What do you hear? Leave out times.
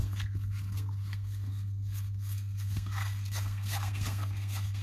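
Baseball cards being flipped through by hand, one after another.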